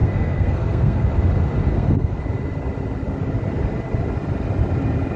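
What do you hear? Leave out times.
Steady low rumble of a DB class 628 diesel railcar idling at the platform.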